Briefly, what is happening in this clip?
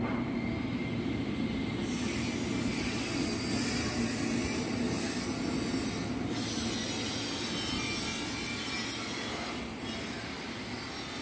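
Electric commuter train (KRL) running along the platform as it pulls out: steady wheel-on-rail noise with a faint steady whine.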